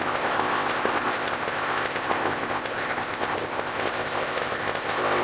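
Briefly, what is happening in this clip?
Heavy rain falling steadily on the tent, a dense, even hiss without a break.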